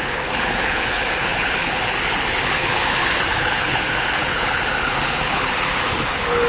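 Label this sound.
tram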